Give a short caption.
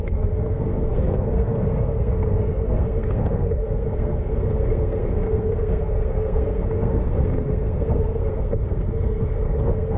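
Wind buffeting the microphone of a camera on a moving bicycle, with a steady hum underneath and a few short knocks as the bike rolls over bumps in the path.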